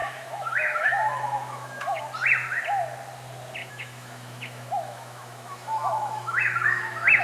Morning birdsong recorded on a ZOOM H5 & Azden SMZ-30 at 06:30 in April (Autumn in south-eastern Queensland)